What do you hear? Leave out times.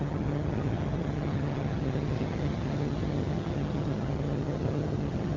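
Ocean surf breaking and washing up a sandy beach: a steady rush that swells and eases as each wave comes in.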